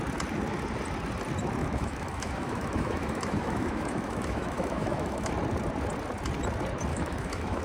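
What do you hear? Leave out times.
Bicycle riding on a paved road, heard from a handlebar-mounted camera: a steady rush of tyre and air noise with many small clicks and rattles.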